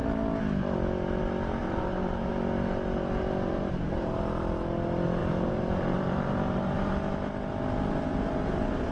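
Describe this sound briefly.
Kawasaki Ninja 400's parallel-twin engine through a Yoshimura R11 full exhaust system, heard from inside the rider's helmet. The revs climb and drop several times with each gear change, hold steady for a while.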